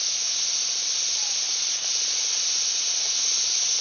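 Heat gun running, giving a steady hiss of blown air, aimed at the glued seam of a plastic battery case to soften it.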